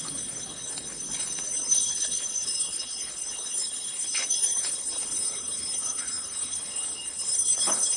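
Bells ringing steadily, with a few louder strokes.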